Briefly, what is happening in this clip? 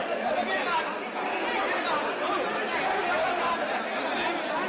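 A crowd of men shouting and talking over one another without a break, during a scuffle among them; no single voice stands out.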